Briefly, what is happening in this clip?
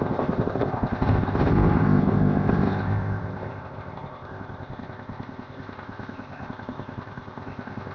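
The Lifan 20 hp engine of a Taiga snowmobile running with a fast, even pulse.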